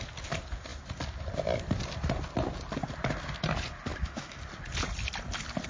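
A cob horse's hooves knocking on hard ground, an irregular run of hoof strikes with two louder knocks around the middle.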